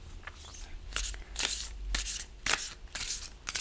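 Large oracle cards with a matte, not-shiny finish being shuffled by hand: a run of irregular soft slaps and rustles of card on card.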